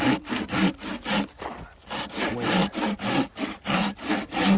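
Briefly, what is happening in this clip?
Corona 18-inch RazorTOOTH pruning saw cutting back and forth through an old, hard, charred stump in quick, even rasping strokes.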